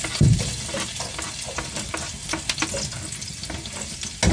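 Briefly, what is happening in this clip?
Margarine and oil sizzling gently in a non-stick wok, a soft steady hiss with occasional crackles and a few knocks.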